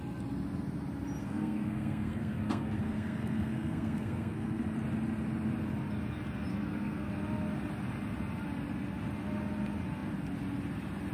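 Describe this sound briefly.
An engine running steadily: a continuous low drone with a hum that wavers slightly in pitch and never stops.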